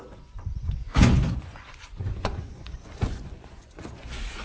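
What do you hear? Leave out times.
Scattered knocks, clicks and rustling from climbing up into a heavy truck's cab.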